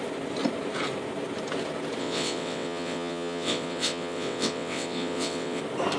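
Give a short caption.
Irregular light metallic clicks and clinks of a hand tool and loose bolts as a KE-Jetronic fuel distributor is unbolted and lifted off.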